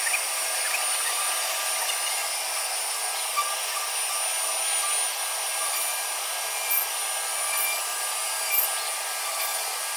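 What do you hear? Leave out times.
Casadei Multi Ranger RS 4221 vertical CNC panel machining centre working a wooden panel.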